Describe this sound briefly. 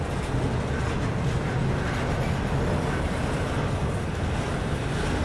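Double-stack intermodal well cars of a freight train rolling past at close range, a steady rumble and rattle of wheels and cars.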